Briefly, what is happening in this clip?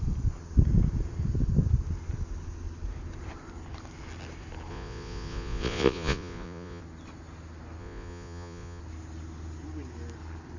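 Foam-padded Belegarth weapons sparring: a few scattered thuds of foam swords striking shields and bodies.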